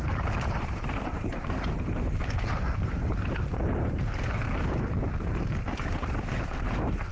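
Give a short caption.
Mountain bike ridden fast down a dirt trail, heard from a rider-mounted camera. Wind rushes over the microphone and the tyres rumble, with frequent short knocks and rattles from the bike over rough ground.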